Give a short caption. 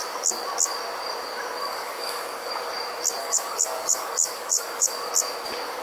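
Night insects calling.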